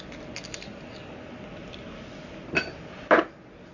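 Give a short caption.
Small metal keychain hardware clinking and clicking as it is worked by hand. Light clicks come scattered throughout.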